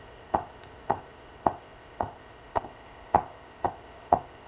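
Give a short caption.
Kitchen knife slicing a cooked octopus tentacle into rounds on a plastic cutting board, each cut ending in a sharp tap of the blade on the board.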